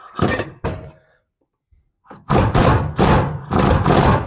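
Slide-hammer puller knocking repeatedly against a stuck mower blade hub to pull it off the engine's crankshaft: two knocks near the start, then a faster run of about six louder knocks, roughly three a second.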